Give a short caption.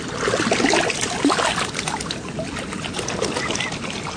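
Three stretches of bird sound. First, black swans on a pond, heard as a mix of calls and noise.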